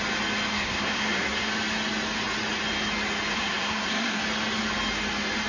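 Kenwood Multi Pro food processor motor running steadily at full speed, with a steady hum. Its blade is finely grinding raw lamb mince with onion, green chillies, mint and coriander.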